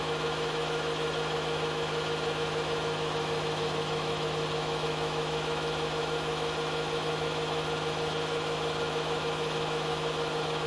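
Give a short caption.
A faint, steady hum with even hiss underneath, unchanging throughout; the silent 8mm film has no soundtrack, so only this background noise is heard.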